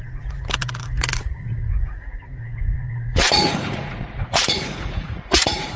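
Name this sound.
rifle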